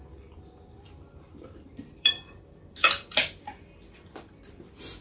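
A metal spoon clinking against a ceramic plate a few times. The loudest two clinks come close together about three seconds in, with a weaker one near the end, as the spoon is set down in the plate.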